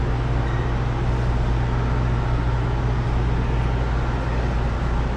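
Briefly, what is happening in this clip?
Steady low hum and even background noise of a large indoor exhibition hall, with no distinct events.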